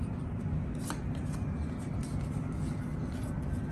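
Baseball trading cards from a freshly opened hobby pack being thumbed through by hand: faint soft slides and ticks of card stock, with one sharper click about a second in.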